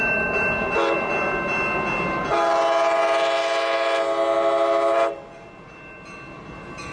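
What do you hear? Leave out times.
An Amtrak Pacific Surfliner train sounds its horn for a grade crossing in the standard long, long, short, long pattern while the crossing bell rings steadily.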